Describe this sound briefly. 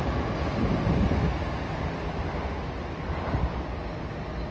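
Tokyo Metro Chiyoda Line subway train running, a steady noise of wheels on rail and car movement.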